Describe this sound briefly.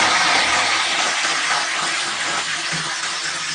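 Electric motor driving a drum machine through V-belts and pulleys, running with a steady rushing, swishing noise over a faint hum.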